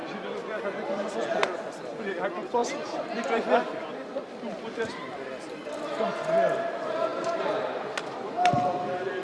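Indistinct voices of several people talking in a large hall, with a few scattered sharp knocks and clicks.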